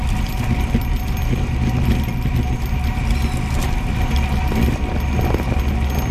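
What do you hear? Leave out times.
Steady wind rushing over the microphone and road rumble from a camera riding fast downhill on wheels.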